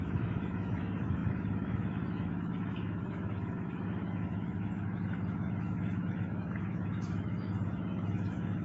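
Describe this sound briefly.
A motor running steadily at a low, even pitch throughout.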